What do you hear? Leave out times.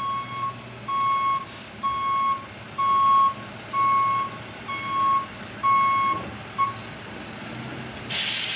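Rear-loader garbage truck backing up.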